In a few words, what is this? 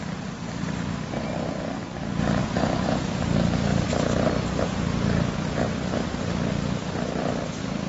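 cat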